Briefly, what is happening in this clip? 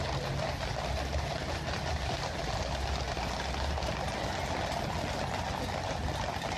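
Many cavalry horses trotting past on a wet road, their hooves making a steady, dense clatter, with a low rumble coming and going.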